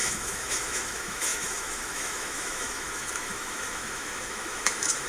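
Trail camera recording played back through speakers: a steady hiss with faint crackle and a few soft ticks, the last two near the end.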